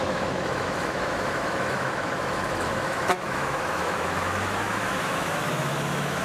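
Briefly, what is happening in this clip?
Scania V8 truck engine running steadily as the tractor unit pulls a 20 m concrete bridge beam on a semi-low trailer, with one sharp click late on and a few low shifts in engine pitch just after it.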